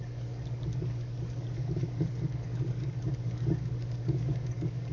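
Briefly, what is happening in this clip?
Syrian hamster running in a wooden wheel: an uneven, rapid patter and rumble of small feet and the turning wheel, over a steady low hum.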